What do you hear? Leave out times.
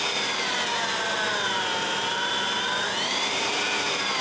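Handheld rotary tool spinning a small brass wire brush against an aluminum piston, scrubbing carbon out of the ring grooves. Its high motor whine falls in pitch and comes back up again and again as the brush is pressed to the work, over a steady scrubbing hiss.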